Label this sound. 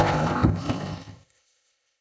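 dinosaur roar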